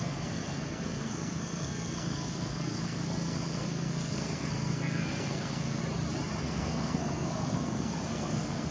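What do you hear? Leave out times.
Steady background rumble and hiss of engines or road traffic, swelling and easing slowly, with no distinct animal call standing out.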